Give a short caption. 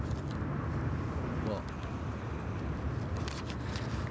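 Steady low road and engine rumble of a car cruising on a motorway, heard from inside the cabin, with a few faint clicks or rustles.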